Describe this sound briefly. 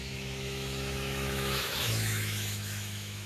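A motor vehicle passing on the road.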